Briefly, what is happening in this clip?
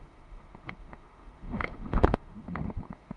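Steady rush of a shallow riffle in a rocky stream.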